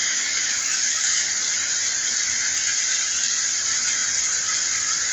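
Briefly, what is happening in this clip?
Steady hiss of rain falling on a wet street.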